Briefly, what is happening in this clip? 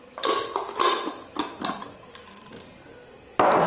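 A spice container of dried oregano being shaken and tapped over chicken slices on a plate: faint rattling.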